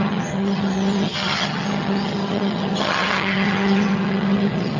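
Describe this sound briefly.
Automatic paper-pulp egg tray forming machine running.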